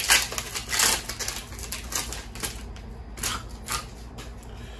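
Pokémon trading cards being flipped through by hand: short papery swishes and flicks of card against card, several in the first two seconds, then a few sparser ones.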